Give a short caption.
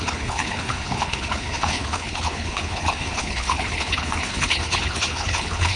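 Horse's hooves clip-clopping in a quick, steady rhythm on a paved street, heard from the carriage the horse is pulling, over a constant low rumble.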